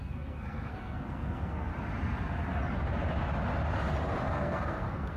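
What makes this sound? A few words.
garden trowel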